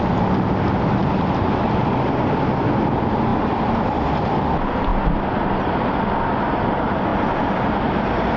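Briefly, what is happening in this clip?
Heavy trucks driving past on a highway: steady engine and tyre noise.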